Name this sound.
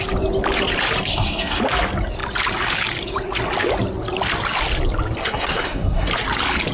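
kayak paddle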